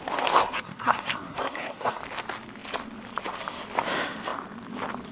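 Footsteps crunching on dry, gravelly desert ground as a person walks over to a target.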